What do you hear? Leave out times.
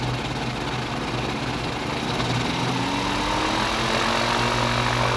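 CGS Hawk ultralight's engine and propeller running steadily.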